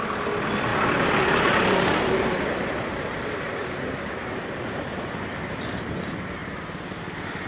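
A bus overtaking from behind: its engine and tyre noise swell to a peak about two seconds in, then fade as it pulls ahead, leaving steady road traffic noise.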